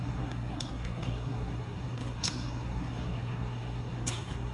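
A person chewing steak with open-mouth smacks and wet clicks, a few separate ones spread through, over a steady low hum.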